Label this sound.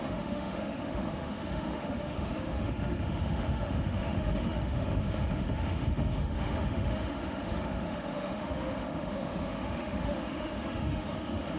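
blowtorch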